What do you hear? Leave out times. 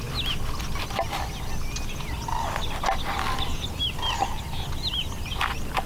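Birds calling: repeated short calls like domestic fowl, joined by high chirps of small birds.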